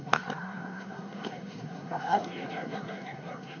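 A softball bat hitting a pitched ball: one sharp crack about a third of a second in, with a short ringing ping after it. Players shout a couple of seconds later, and there is a call of "Three!" near the end.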